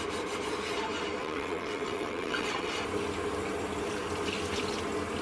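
Kitchen faucet running steadily as a frying pan is rinsed under the stream, water splashing into the metal pan in the sink.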